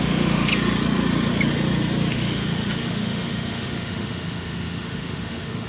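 A low, steady engine hum that slowly gets quieter, with a thin, steady high-pitched tone above it.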